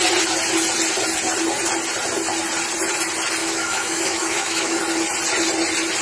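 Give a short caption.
Shower running, water spraying steadily onto a tiled floor.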